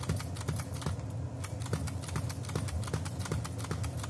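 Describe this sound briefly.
Sticker printing machine running with a fast, steady clatter of clicks.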